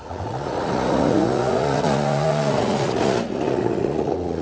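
Ford Ranger's swapped-in 4.8 L Vortec V8 under full-throttle acceleration on gravel, climbing in pitch for about two seconds with a brief dip, then falling as the truck passes close and fades, with tyres churning the gravel. It is a test run of the freshly tuned truck.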